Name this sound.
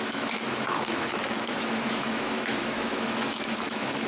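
knife chopping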